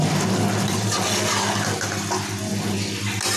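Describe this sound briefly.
A spatula stirring and scraping through a thick egg curry in a pan.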